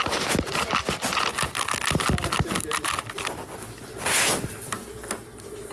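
Quick, irregular run of plastic clicks and clacks from a clear plastic Rubik's cube being turned and handled, followed about four seconds in by a short rushing noise and one last click.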